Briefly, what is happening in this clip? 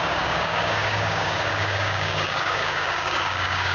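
Hawker Fury II's Bristol Centaurus 18-cylinder sleeve-valve radial engine running at low power, propeller turning, as the fighter taxis on grass.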